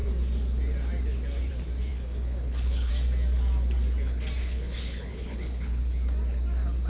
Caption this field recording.
Bird calls, Morning at the lakes, Insect sounds, Aircraft flying through, Many elderly people, Binaural recordings, Sony PCM D50